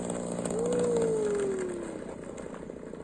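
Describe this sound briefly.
DLE 20cc single-cylinder two-stroke petrol engine of an RC model plane running at low throttle during its landing rollout.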